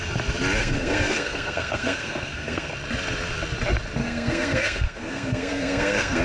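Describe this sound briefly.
KTM 300 XC single-cylinder two-stroke dirt bike engine running hard under race load.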